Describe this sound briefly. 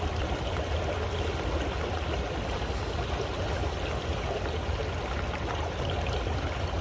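Shallow stream flowing steadily past reed stems: a continuous, even rush of moving water.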